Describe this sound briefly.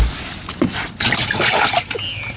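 Water splashing in irregular bursts at the boat's side as a hooked rainbow trout is brought in.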